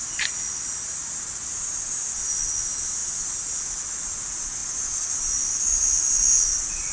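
Steady high-pitched drone of insects in the forest, swelling slightly about five and a half to six and a half seconds in.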